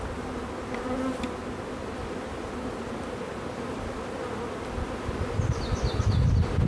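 Honeybees buzzing in a steady hum around an open hive as a package of bees is installed. About five and a half seconds in, four quick high chirps sound, and a low rumble builds and grows louder toward the end.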